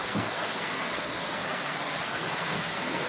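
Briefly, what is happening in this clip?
Steady hiss of rain mixed with the rushing of a hot-spring stream over rocks.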